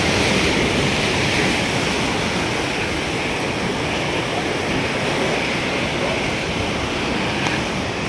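Ocean surf breaking and washing over rocks at the foot of sea cliffs, heard as a steady, even rush of noise.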